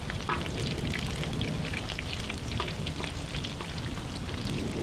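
Steak fries sizzling and crackling in shallow oil on a steel plow-disc cooker, nearly done. A single sharp click comes about half a second in.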